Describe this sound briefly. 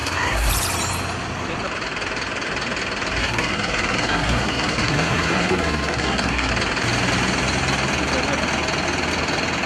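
Street traffic: trucks and cars passing.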